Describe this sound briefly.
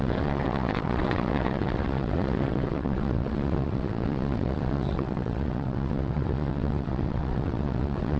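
Wind buffeting the microphone of a camera in a moving car, a loud, steady rumble mixed with the car's road noise.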